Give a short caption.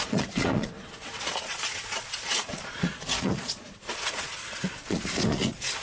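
Split firewood logs being stacked by hand, knocking together in irregular wooden clunks, with rustling and handling noise between the knocks.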